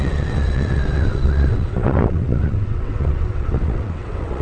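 Wind buffeting the microphone of a moving motorcycle as a loud, steady low rumble, with the bike's engine running beneath it as the rider slows down.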